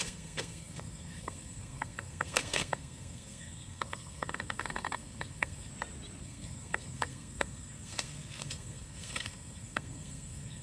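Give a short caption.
Rural outdoor ambience.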